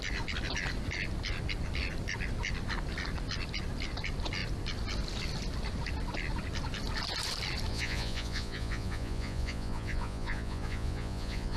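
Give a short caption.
Mallards calling: a fast run of short quacks.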